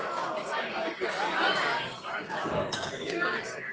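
Several people talking at once in overlapping conversation, with one sharp clink a little before three seconds in.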